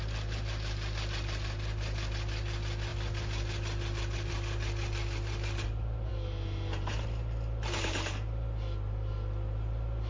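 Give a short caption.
Mini excavator's engine running steadily under load.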